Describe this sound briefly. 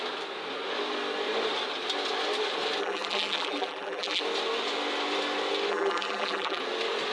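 Audi Quattro Group B's turbocharged five-cylinder engine heard from inside the cabin at full rally pace, revs rising and falling through gear changes.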